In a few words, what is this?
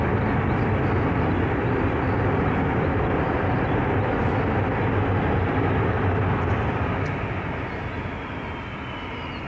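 aircraft engine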